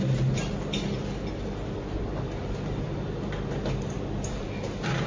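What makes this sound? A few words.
sewing machine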